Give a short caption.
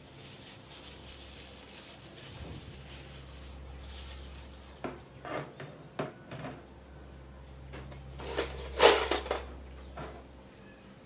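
A metal spoon tapping eggshells to crack eggs over a plastic bowl: a series of sharp taps and clicks.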